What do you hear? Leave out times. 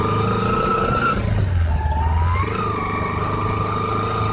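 Motorcycle engine running under way.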